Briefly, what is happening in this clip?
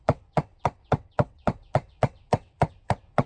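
A knife mincing red chilies on a thick wooden chopping block.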